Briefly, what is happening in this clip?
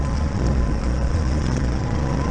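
ATV engines running on a wooded trail.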